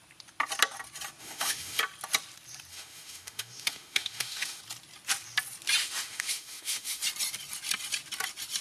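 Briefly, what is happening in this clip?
Machete chopping and shaving a green bamboo tube.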